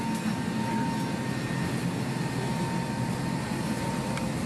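Steady air-conditioning hum inside a parked Airbus A320's passenger cabin, with a faint, thin, steady high tone above it.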